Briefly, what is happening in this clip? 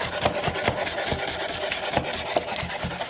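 Chef's knife sawing back and forth through cooked steak on a plastic cutting board, the blade tip kept on the board, giving a rapid run of rasping scrapes.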